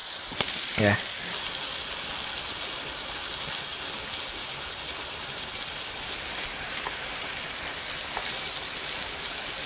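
Beef patty and potato wedges frying in hot oil on a gas stove: a steady, high sizzling hiss.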